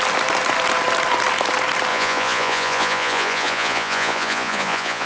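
Large audience applauding, a dense, steady mass of hand claps. A steady held tone sounds underneath and ends about three seconds in.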